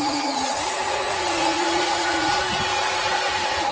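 Huina RC excavator's electric motors whining as the boom lifts and the upper body swings, over a steady hiss; the motor pitch steps up and down several times as the movements change.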